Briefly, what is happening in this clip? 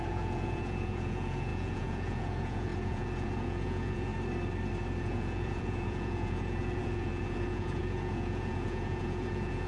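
Belarus 952.3 tractor's diesel engine running steadily under load while pulling a mounted reversible plough, a constant drone with a steady whine over it.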